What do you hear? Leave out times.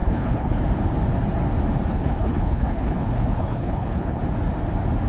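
Outdoor air-conditioner condenser unit running: a steady low hum and rush of air from its fan, with no change in level or pitch.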